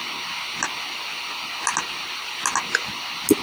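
About seven faint computer mouse clicks, several in quick pairs, over near silence.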